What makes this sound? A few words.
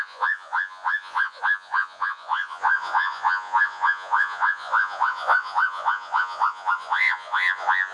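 animal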